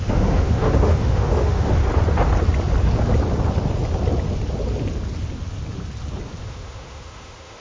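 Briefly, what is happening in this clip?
A long roll of thunder over steady rain.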